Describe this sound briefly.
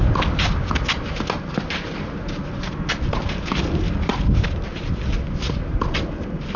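Footsteps shuffling on a clay tennis court, heard as a scatter of short, irregular clicks and scuffs.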